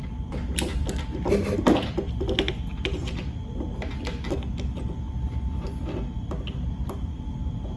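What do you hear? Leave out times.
Small clicks and rustles of hands handling a red cable and limit switch parts, over a steady low hum.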